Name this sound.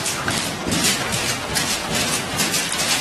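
horse hooves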